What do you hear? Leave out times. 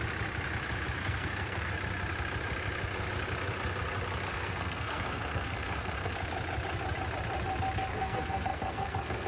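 Several vintage tractors driving slowly past one after another, their engines running steadily at low revs.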